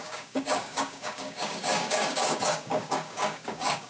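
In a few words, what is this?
drawknife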